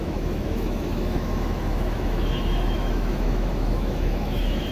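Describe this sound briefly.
Steady city street noise of traffic, a constant low rumble with no single event standing out.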